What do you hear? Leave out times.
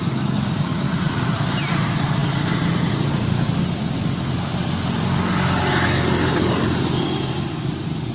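Steady hum of a running motor-vehicle engine.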